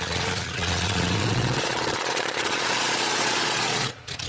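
Ford pickup truck's engine revving hard, its pitch climbing twice, while the truck barely creeps forward; the owners take the lack of drive for low fuel or a failing transmission. The sound breaks off briefly about four seconds in.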